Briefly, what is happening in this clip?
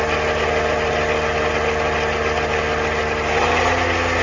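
Tractor engine running steadily under load, powering a Krone disc mower cutting tall grass.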